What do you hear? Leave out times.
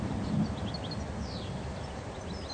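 Countryside ambience.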